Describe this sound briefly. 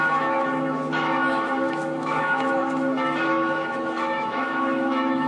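Several church bells ringing together in a continuous peal, their strokes overlapping so the tones ring on without a break.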